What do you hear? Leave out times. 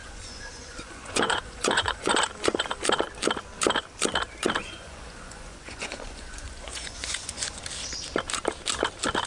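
Knife and ingredients knocking on a wooden chopping block in several short bursts of quick taps, with handling of garlic, chili, lime leaves and lemongrass between them. A faint steady hum of insects sits underneath.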